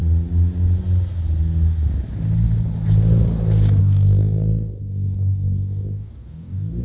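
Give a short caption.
Nissan 240SX S14 engine revving hard, its pitch climbing and falling several times.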